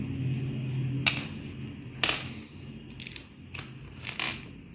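Handling noise from decoration-light wiring being worked by hand: a few short, irregular clicks and scrapes of the wire and small plastic parts. A low steady hum under them fades out about a second in.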